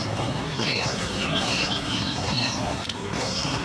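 Small birds chirping over and over in short, quick calls, over a steady low background hum, with a couple of sharp clicks about three seconds in and near the end.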